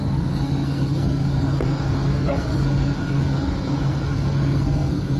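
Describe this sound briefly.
Zurich Airport Skymetro, a cable-hauled air-cushion people mover, running through its tunnel, heard from inside the car: a steady low hum over running noise.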